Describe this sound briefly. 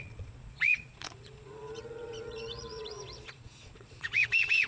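Black-bellied whistling ducks calling: short, high, squealing whistles that rise and fall.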